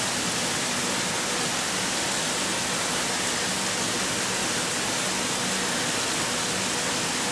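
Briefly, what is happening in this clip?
Steady, even rushing noise with a faint low hum underneath, without breaks or changes.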